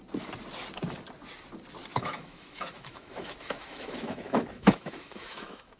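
Scattered knocks, clatter and rustling as men move about and handle gear on a tank's turret, with the loudest knock about four and a half seconds in.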